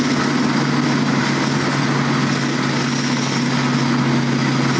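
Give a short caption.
Inside the cabin of a 1968 Chevrolet Chevelle on the move: the engine drones steadily under heavy wind and road noise.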